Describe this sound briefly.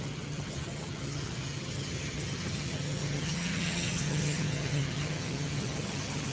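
Steady wash of a wet, rainy street.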